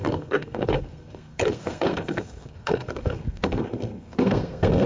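The Honda CR-V's fold-out boot-floor picnic table being unfolded: its hinged metal tube legs click and knock as they swing out against the plastic top, with a louder clatter near the end as the table is set up on the ground.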